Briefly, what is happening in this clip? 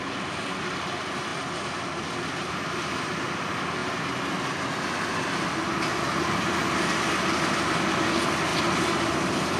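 Krone BiG X 1180 self-propelled forage harvester chopping maize, with a tractor and trailer running alongside: a loud, even rushing noise over a steady hum, growing louder as the machines come closer.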